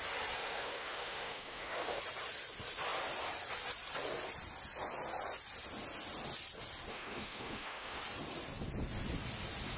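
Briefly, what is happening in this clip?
High-pressure washer jet hissing steadily as it blasts foam and grime off a truck's wheels and tyres, the splatter on the rims and wet ground rising and falling as the lance moves.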